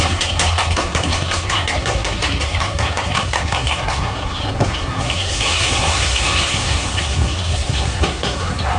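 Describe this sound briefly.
Gas wok burner running with a steady low roar, with sharp metal clinks from a steel cup and ladle working over the wok.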